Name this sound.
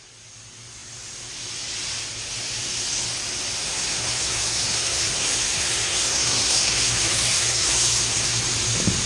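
spray gun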